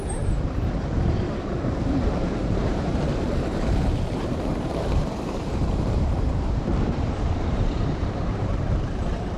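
Steady wind noise on the microphone, mixed with cars driving past on the road.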